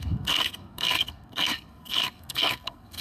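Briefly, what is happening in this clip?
A flat metal scraper blade is dragged in short repeated strokes over the bark of a lichen-covered tree trunk, scraping the lichen off.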